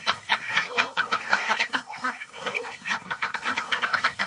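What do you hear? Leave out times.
A flock of farm poultry calling continuously, with many short calls overlapping.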